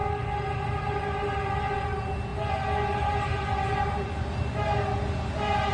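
Air horn of an approaching CN freight locomotive sounding, a multi-note chord held through, with some of its notes dropping out and coming back twice, over a low rumble from the train; it grows louder toward the end as the train nears.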